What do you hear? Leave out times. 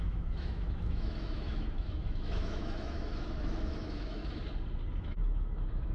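Heavy engine running with a steady low rumble.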